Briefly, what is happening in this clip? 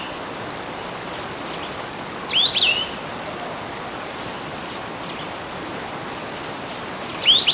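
Forest ambience of birds calling over a steady background hiss.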